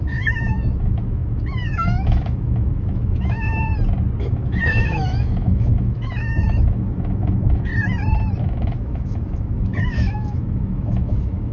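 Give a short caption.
Domestic cat meowing in distress from inside a plastic pet carrier.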